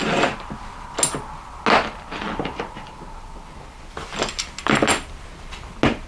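Metal tank axle arms being picked up and set down on a workbench mat, giving a series of sharp metal clinks and knocks, about seven in all, the loudest about one and a half seconds in.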